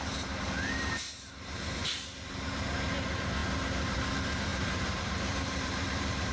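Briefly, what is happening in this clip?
Diesel passenger locomotive idling at the platform: a steady engine hum with constant tones.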